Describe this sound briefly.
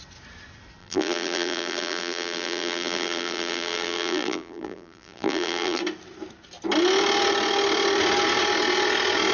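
Electric winch motor lifting the Case backhoe's shuttle-shift transmission on a strap. It runs in four bursts, each a steady whine that rises in pitch as the motor spins up.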